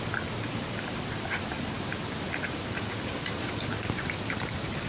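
A cat chewing a moist, rehydrated cat food from a bowl: faint, scattered small clicks of eating, coming more often in the last couple of seconds.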